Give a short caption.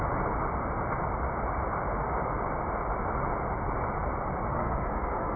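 An indoor mall fountain's tall water jet splashing steadily into its basin, a continuous rushing noise.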